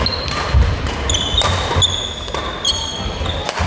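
Badminton rackets striking the shuttlecock in a doubles rally, sharp cracks at uneven intervals, with short high squeaks of court shoes on the wooden floor and a footfall thud about a second in.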